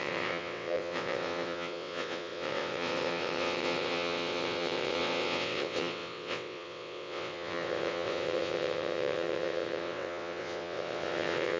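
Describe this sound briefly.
Electric hand mixer running steadily with its twin beaters whisking a thin yellow mixture in a bowl.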